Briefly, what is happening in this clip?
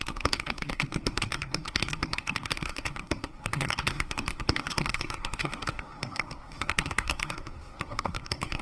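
Steady fast typing on a KBD67 Lite custom mechanical keyboard with Durock linear switches, cherry-profile keycaps and lubed stabilizers, damped by silicone between plate and PCB and foam in the case. It gives a deep, thocky stream of keystrokes with a few brief pauses.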